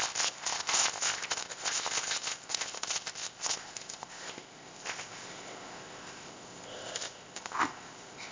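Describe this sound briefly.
Crinkle-fabric flap of a baby play mat being scrunched by hand.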